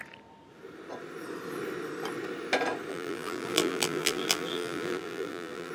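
Steady background rumble of a tea stall that fades in and holds. A few sharp clinks sound through it, one a little under three seconds in and a quick run of four around four seconds in.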